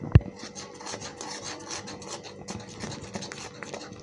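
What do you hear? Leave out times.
A spatula scraping around the bottom and sides of a kadai as boiling milk is stirred continuously, in repeated strokes, with a few sharp knocks of the spatula against the pan. The constant stirring keeps the thickening milk from sticking and burning.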